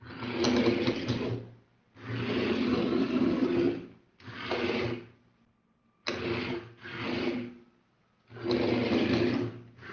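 Small plastic-geared DC motors of a robot car whirring as they drive the wheels. They start and stop in about seven short runs with silent gaps between them, as the car is driven forward, turned and stopped.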